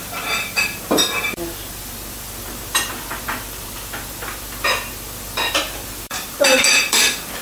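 Spoons and forks clinking and scraping against china plates and a serving platter while rice is served and eaten, in scattered light clinks, with a louder cluster of clinks near the end.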